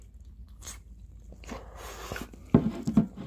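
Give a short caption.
Close-miked mouth sounds of eating spicy Buldak fire noodles: chewing and slurping.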